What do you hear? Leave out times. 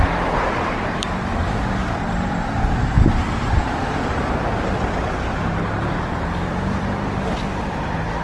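Road traffic.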